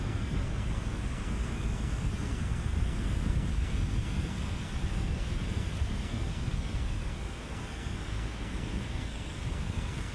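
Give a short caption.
Heavy rainstorm.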